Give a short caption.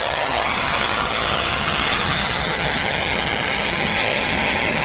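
Bee vacuum running steadily, sucking live honey bees off the comb through a flexible corrugated hose: a constant rush of air with a thin high whine over it.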